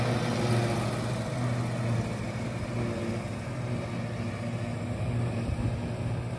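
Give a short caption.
John Deere 6710 self-propelled forage harvester working in grass silage, its diesel engine and chopping and pickup machinery giving a steady heavy drone under load.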